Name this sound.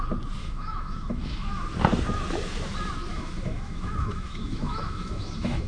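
kitten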